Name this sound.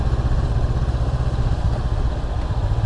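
motorcycle engine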